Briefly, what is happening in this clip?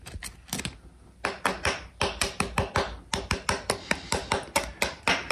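A steel pick chipping and scraping at hard scale clogging the seawater cooling passage of a Volvo Penta MD2030D's reverse gearbox. It makes a few scattered clicks.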